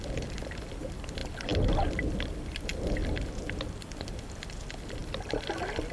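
Underwater sound picked up by a submerged camera: a scatter of faint clicks and crackles with low gurgling swishes of moving water, the loudest swish about two seconds in.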